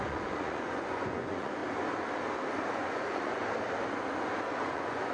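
Steady, loud rush of a powerful river's water, played as the soundtrack of an immersive exhibit on the force of the river.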